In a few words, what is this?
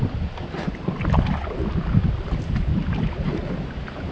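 wind, paddle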